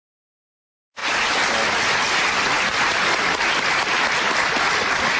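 Studio audience applauding, a dense steady clapping that starts abruptly about a second in.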